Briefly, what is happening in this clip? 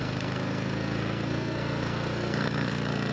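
Harley-Davidson CVO Road Glide ST's Milwaukee-Eight 121 V-twin running through a Screaming Eagle exhaust under way, the revs climbing and dropping several times as the throttle opens and closes.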